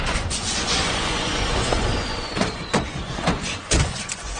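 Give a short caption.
Film soundtrack of a Kenworth W900 semi-truck: a low engine rumble.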